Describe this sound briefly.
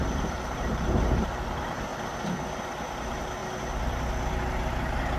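Detroit Series 60 inline-six diesel of a 1993 Freightliner FLD120 dump truck running steadily while the raised dump bed is lowered on its hydraulic hoist.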